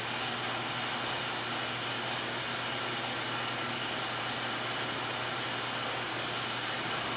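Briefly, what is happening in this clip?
Sawmill machinery running steadily: a Wood-Mizer LT50 portable band sawmill and a Morgan board edger, with a constant low motor hum under a hiss of cutting.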